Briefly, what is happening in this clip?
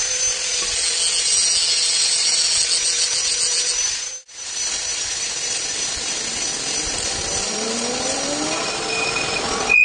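Metal lathe running while a cutting tool turns a steel disc.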